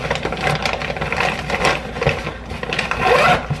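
A fabric lunch bag's zipper being pulled, amid the rubbing and scraping of a plastic food container being handled and packed, with a longer, louder rasp near the end.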